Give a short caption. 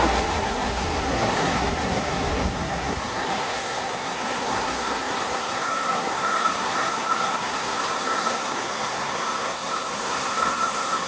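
Great Western Railway Class 165 diesel multiple unit pulling away from the platform.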